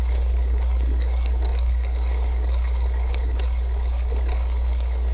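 Steady low rumble of a cyclocross bike rolling over a grassy dirt track, picked up through a seatpost-mounted camera, with scattered light ticks and rattles from the bike.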